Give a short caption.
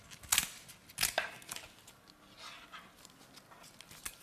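Kitchen scissors cutting a raw squab into pieces.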